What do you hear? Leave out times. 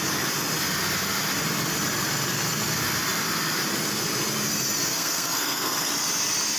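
Bench grinder motor running steadily, a continuous hum with a strong hiss over it.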